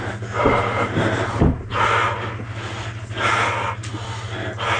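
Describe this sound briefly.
Grapplers breathing hard.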